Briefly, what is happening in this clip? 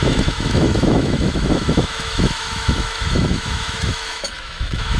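An engine running steadily under irregular heavy low thumps.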